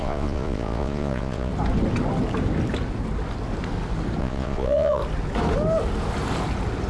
Keelung, Taiwan - waves
Young students are ready to play Diving, Rode NT4+Zoom H4n